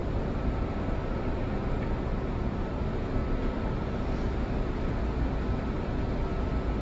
中山區康樂里, Taipei City - air conditioning noise
Building air conditioning noise
5 May 2014, 15:20